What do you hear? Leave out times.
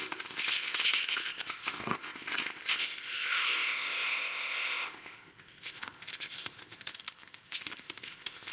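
Dense, irregular crackling and scraping on thin natural ice.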